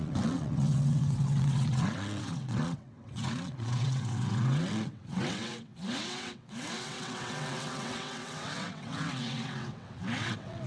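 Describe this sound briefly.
Mega truck's engine revved hard over and over while it is driven through the mud, its pitch climbing and falling repeatedly, with short breaks between the revs.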